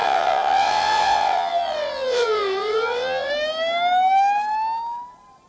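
A siren wailing over crowd noise, its pitch sliding down and then back up. It cuts off abruptly about a second before the end.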